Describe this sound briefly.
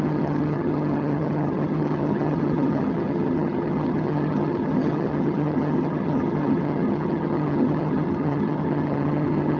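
Steady cabin noise of a jet airliner in cruise: a constant drone of the engines and rushing airflow, heard from a window seat by the wing.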